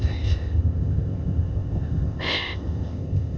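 Car engine running, a steady low rumble heard inside the cabin, with a short breathy burst a little past halfway.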